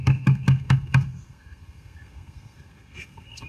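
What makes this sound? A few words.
plastic bucket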